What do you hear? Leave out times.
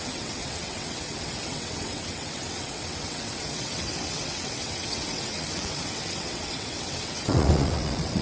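Heavy rain pouring steadily in a thunderstorm.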